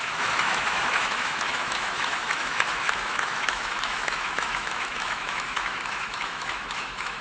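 Audience applauding, many hands clapping steadily, easing slightly near the end.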